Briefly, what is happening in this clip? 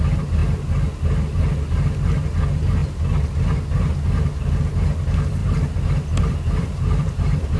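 A Ford 5.4-litre Triton V8 idling roughly, a steady low rumble that pulses unevenly. The rough idle is the sign of a cylinder not firing.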